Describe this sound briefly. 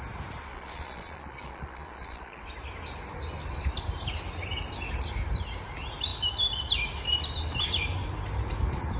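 Outdoor field ambience: small songbirds chirping, with a few runs of rapid trilling notes, over a steady low background rumble.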